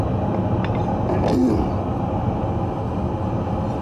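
Steady rushing noise of the forge running, with one short metallic scrape of the steel tong blank about one and a half seconds in.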